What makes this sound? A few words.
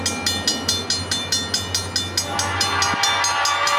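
railroad crossing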